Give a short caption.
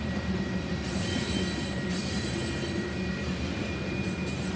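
Freight train of loaded covered hopper cars rolling past at speed: a steady, loud rumble of steel wheels on rail with scattered clicks, and a thin high squeal that fades in and out.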